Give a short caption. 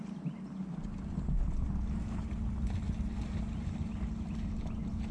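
Bass boat's electric trolling motor humming steadily.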